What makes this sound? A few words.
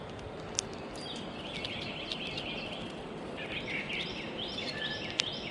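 birds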